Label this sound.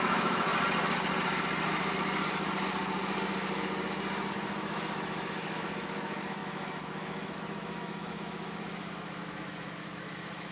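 lawn tractor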